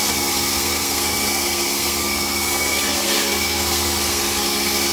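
Pork pieces sizzling in a wok of deep-frying oil, over a steady loud machine hum from the kitchen range.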